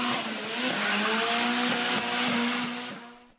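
A car with its tyres squealing over the engine noise, in the manner of a drifting or racing car, dying away near the end.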